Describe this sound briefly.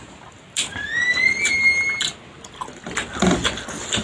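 Close-up chewing and mouth smacks of someone eating rice and curry by hand, with the fingers working the rice on a steel plate: irregular short wet clicks and smacks throughout.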